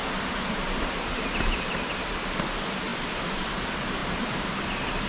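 Steady rushing of the nearby Catawba River headwaters, an even wash of flowing water. Faint high chirps sound briefly about one and a half seconds in and again near the end.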